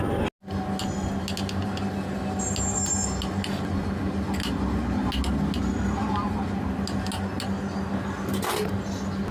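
Metal spoon pressing and smoothing a crumbly mixture into a glass baking dish: scattered light clicks and taps of the spoon against the glass, with one louder tap near the end, over a steady low hum.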